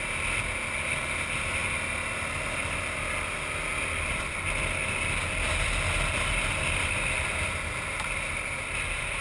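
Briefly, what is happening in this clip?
Adventure motorcycle riding at a steady pace on a gravel road.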